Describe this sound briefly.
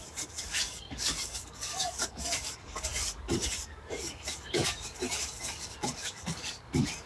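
Paintbrush bristles brushing paint onto the sheet-metal floor of a Toyota Hilux cab: a faint, quick, irregular run of short scratchy strokes.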